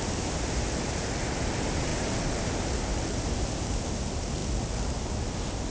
late summer afternoon ambience under a birch tree
(SD702, S502 ORTF)